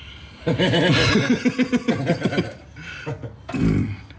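A man laughing hard in quick repeated bursts for about two seconds, then a shorter laugh or exclamation near the end.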